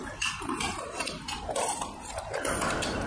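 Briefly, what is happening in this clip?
Soft chewing and eating by hand, with light clinks of a steel spoon against steel plates as fish curry is served.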